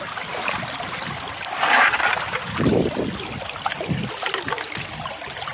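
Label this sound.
flowing water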